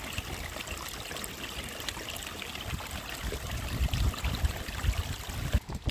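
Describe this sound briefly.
Small mountain stream trickling over stones, a steady rushing hiss, with scattered footsteps crunching on rocky ground.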